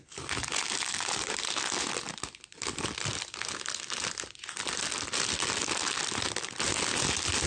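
Clear plastic packaging crinkling as it is handled and pulled open, in an irregular run of crackles that is loudest about one and a half seconds in and again about six and a half seconds in.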